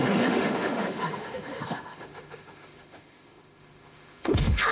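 Studio audience laughter fading away, then a couple of seconds of near quiet. About four and a half seconds in comes a loud thud, the kick landing.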